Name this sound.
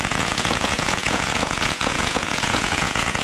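fireworks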